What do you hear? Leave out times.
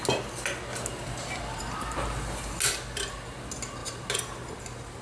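Pliers working an aluminium wire end into a hole: a few scattered small clicks and taps of metal on wire and wood.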